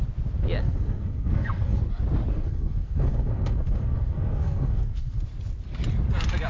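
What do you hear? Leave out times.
Angus cattle mooing.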